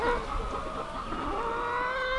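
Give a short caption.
A flock of hens calling and clucking, several long drawn-out calls overlapping with shorter ones.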